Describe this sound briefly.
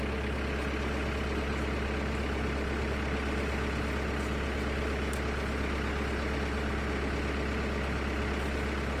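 Backhoe's diesel engine idling steadily.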